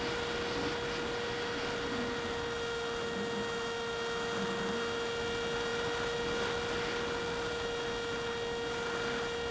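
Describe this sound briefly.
AXN Floater Jet's electric motor and propeller whining steadily, recorded onboard with air rushing past.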